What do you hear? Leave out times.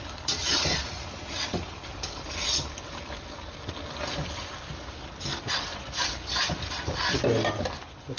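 Slotted spatula stirring and scraping in a wok of braising chicken and vegetables, in repeated irregular scrapes and clatters over the steady sizzle of the simmering sauce as it is thickened with cornstarch slurry.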